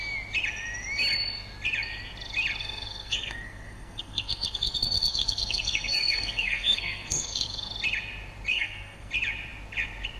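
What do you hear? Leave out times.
A bird singing.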